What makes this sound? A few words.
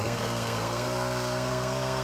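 ice auger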